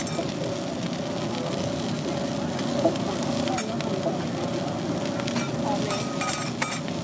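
Chunks of meat sizzling steadily on a hot steel teppanyaki griddle, with a few sharp clicks and scrapes of a metal spatula on the plate.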